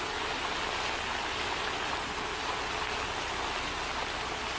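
Steady, even hiss with nothing else: the noise floor of an old 1958 television soundtrack.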